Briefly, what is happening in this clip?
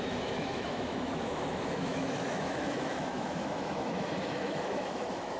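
ČD class 749 'Bardotka' diesel locomotive with a six-cylinder engine pulling away with a loud, low engine rumble.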